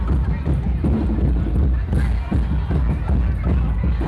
Altstadt, Erfurt, Deutschland - Carnival Procession
A typical procession during the festivities of carnival. Moderator announces the order of associations passing. Binaural recording.
Thüringen, Deutschland, Europe, 19 February, 11:00